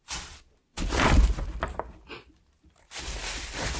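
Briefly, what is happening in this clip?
Paper and plastic takeout bags rustling and crinkling as they are handled and unpacked.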